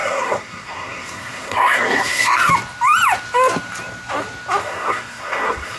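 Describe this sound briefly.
Very young beagle puppies whimpering and squeaking as they crawl in search of their mother's teats to nurse.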